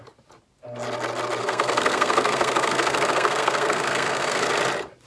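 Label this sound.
sewing machine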